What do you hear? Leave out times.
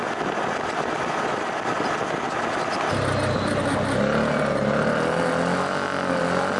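Side-by-side off-road vehicle running along a dirt trail, its engine note wavering and shifting with the throttle over steady wind and trail noise.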